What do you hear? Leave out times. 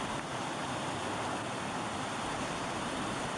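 A small brook cascading over a rock ledge into a pool: a steady, loud rushing of water.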